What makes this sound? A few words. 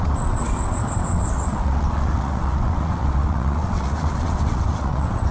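outdoor ambience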